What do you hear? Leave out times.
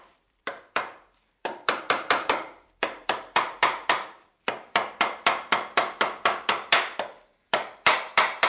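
Small hammer tapping on an oak workbench leg assembly to drive a snug-fitting rail into its joint.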